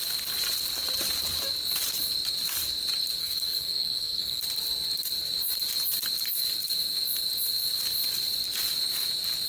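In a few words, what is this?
insects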